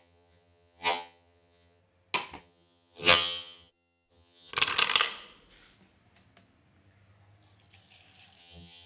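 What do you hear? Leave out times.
Metal parts clinking and knocking as they are handled and set down.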